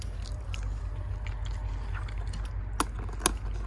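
Light clinks and taps of spoons against plates and bowls as people eat, with two sharper clicks about three seconds in, over a steady low rumble.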